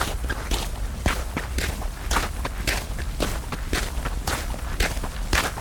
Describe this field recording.
Berlin Karow, walking along river Panke, snow in the air and on the ground, (Sony PCM D50, DPA4060)